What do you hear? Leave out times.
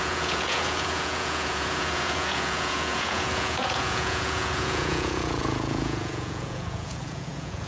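Diesel engine of a Cat CS533 single-drum road roller idling steadily, broken by a few short sharp knocks.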